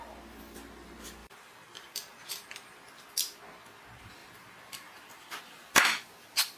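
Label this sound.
electric drill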